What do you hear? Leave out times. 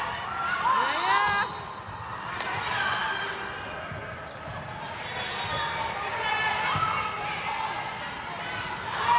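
Indoor volleyball rally in a large hall: the ball being struck in sharp smacks, sneakers squeaking on the court in quick rising squeals, and players and spectators calling out throughout.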